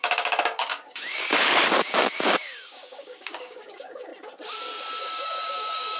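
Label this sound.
electric drill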